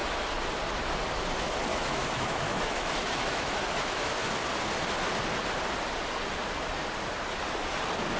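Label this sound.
rushing noise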